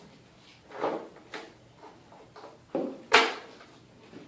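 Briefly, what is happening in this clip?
Knocks and clatters of clamps being fitted onto a glued plastic armor piece: about five separate hits.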